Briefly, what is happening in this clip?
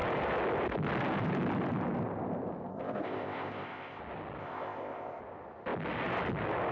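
Artillery firing in a continuous barrage: several sharp, sudden reports over a dense, unbroken din, with brief lulls between.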